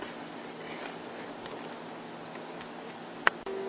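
Pot of egg noodles boiling on a stovetop as it is stirred: an even bubbling hiss. A sharp click comes about three and a half seconds in, after which a steady hum sets in.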